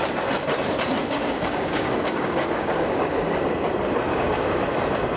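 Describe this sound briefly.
Tail end of a freight train rolling past: steel wheels rumbling on the rails.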